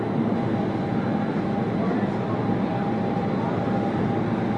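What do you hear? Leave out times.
Steady rush of air through a vertical indoor-skydiving wind tunnel, heard from inside the flight chamber, with a faint steady tone above it.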